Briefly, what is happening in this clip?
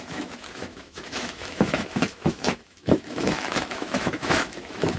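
Plastic courier mailer crinkling and rustling irregularly as it is handled and cut open with scissors.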